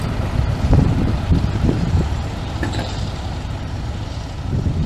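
Farm tractor's diesel engine working hard under load as it drags a weight-transfer pulling sled, with surges in the first couple of seconds, then easing slightly.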